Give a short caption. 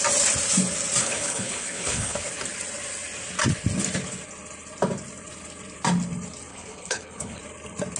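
Cooking sounds in a stainless steel pot: a hiss while chicken is stirred with a wooden spoon.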